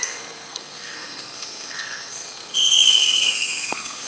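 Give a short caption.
Woodpecker calling.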